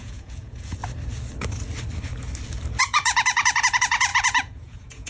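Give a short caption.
Squeaker inside a plush ice-cream-cone dog toy being squeezed by hand.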